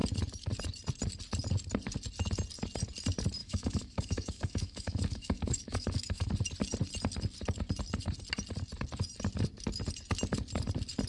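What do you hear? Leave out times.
Two horses galloping.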